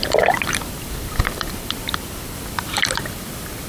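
Small splashes and drips of lake water and rain against a camera held at the water's surface: scattered sharp ticks, with short splashy clusters near the start and again about three seconds in.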